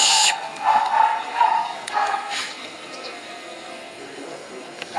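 Three-month-old toy poodle puppy yipping: a quick run of short, high yips in the first two and a half seconds, then one more near the end.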